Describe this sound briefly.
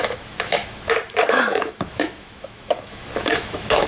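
Small plastic shape-sorter blocks clattering and knocking against a plastic bucket as they are dropped in and the bucket is tipped and handled: a string of irregular sharp clicks and knocks.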